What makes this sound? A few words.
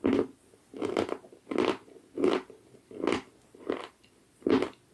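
chewing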